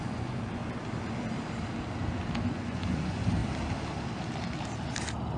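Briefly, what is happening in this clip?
The 2010 Ford F-150's 5.4-litre V8 gas engine running, a continuous low engine note.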